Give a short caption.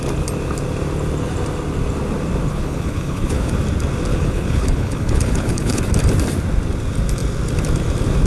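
Yamaha NMAX scooter under way: a steady engine and road rumble with wind noise.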